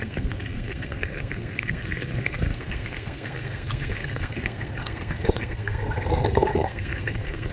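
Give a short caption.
Wood fire crackling in a small stainless steel fire pit, with scattered sharp pops over a low, steady rumble of burning.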